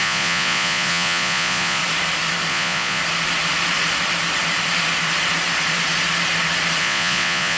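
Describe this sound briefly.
FS class 740 steam locomotive standing with a steady, unbroken hiss of escaping steam, with no chuffing beats.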